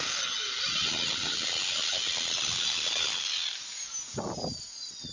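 Corded hammer drill in hammer mode boring into a concrete floor with a masonry bit: a loud, rapid hammering rattle over the motor. It starts suddenly, eases off about three and a half seconds in with one more short burst, and the motor winds down with a falling whine near the end.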